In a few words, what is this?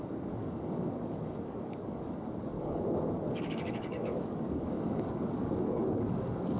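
pigeon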